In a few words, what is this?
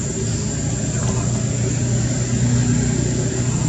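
vehicle engine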